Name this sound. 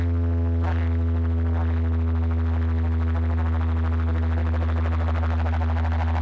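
sound system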